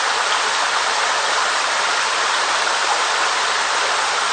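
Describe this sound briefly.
Creek water trickling through the rocks of a small dam into a pool, a steady, unbroken rush.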